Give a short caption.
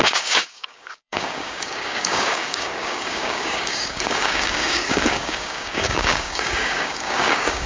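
Footsteps of a person hiking uphill over dry, rocky ground and scattered sticks, with the rustle of clothing and gear: irregular light ticks and scuffs throughout.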